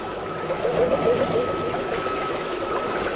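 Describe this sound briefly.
Underwater ambience: water rushing and bubbling, with a steady high tone held throughout.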